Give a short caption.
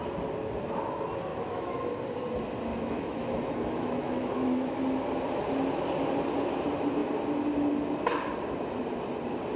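JR 381 series electric limited express pulling out of the station: a motor tone rises in pitch as it accelerates.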